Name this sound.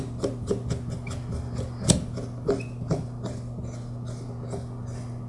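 screwdriver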